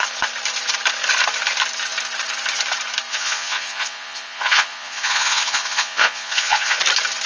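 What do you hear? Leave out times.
Paper towel and cloth rag rubbing and wiping over the wet wooden stock and metal of an SKS rifle, cleaning off window cleaner, with scattered light knocks and clicks.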